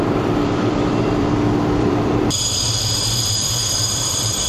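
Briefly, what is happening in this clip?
Tractor diesel engine idling steadily.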